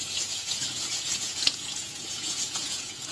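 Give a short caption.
Kitchen tap running into a sink while potatoes are scrubbed under it with a scouring pad.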